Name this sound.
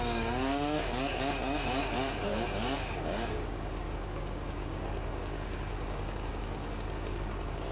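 chainsaw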